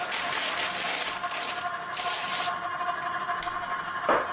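Aerosol cooking spray hissing onto parchment paper in short bursts over the first two and a half seconds, over the steady whine of a KitchenAid stand mixer's motor whisking dry ingredients. A single knock sounds near the end.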